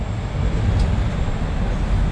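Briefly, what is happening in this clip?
Uneven low rumble with a faint hiss, typical of wind buffeting an outdoor camera microphone, swelling and easing without any steady engine tone.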